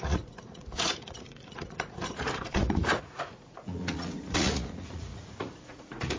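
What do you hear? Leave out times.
Someone moving about and handling a door: a string of knocks, clicks and rustling.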